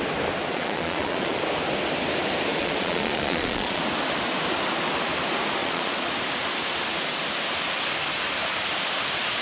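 Steady, unbroken rush of running water.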